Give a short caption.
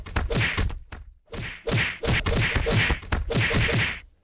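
A rapid barrage of loud whacking blows, punches and slaps, in a staged fight where a group beats a man sitting on the ground.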